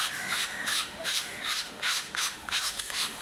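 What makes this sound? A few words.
knife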